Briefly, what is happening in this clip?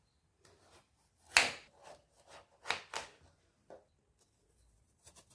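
Knife and peeler working a bottle gourd: a few cuts.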